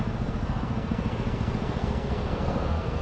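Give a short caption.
Kawasaki ZX-25R's 250 cc inline-four on its standard exhaust.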